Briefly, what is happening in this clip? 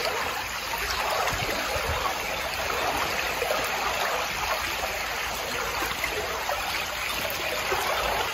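Creek water running, a faint, steady rush of flowing water.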